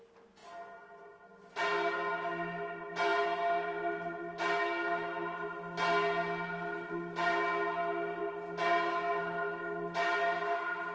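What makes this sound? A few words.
church bell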